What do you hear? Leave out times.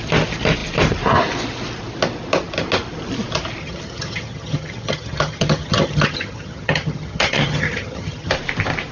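Small Phillips screwdriver turning out the bottom-cover screws of a Dell Latitude 5580 laptop: many irregular light clicks and ticks of the bit and screws against the plastic case, now in quick clusters, now spaced apart.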